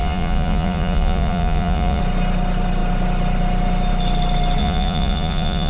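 Karosa B961 bus's diesel engine idling at a stop with a steady whine over the low hum. About three and a half seconds in, a high-pitched beeping starts: the door-closing warning.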